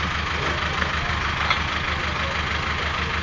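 A vehicle engine idling steadily with an even low throb.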